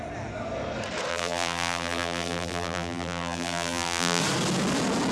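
F-16 Fighting Falcon jet engine noise as the fighter flies past: a loud rushing noise that builds from about half a second in and jumps louder and deeper about three and a half seconds in.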